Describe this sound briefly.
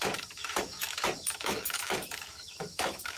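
Irregular knocks and clatters, some coming in quick runs, over a steady high drone of insects.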